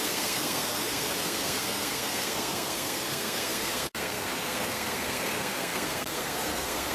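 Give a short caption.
Heavy monsoon downpour, a steady hiss of rain falling on paving and street.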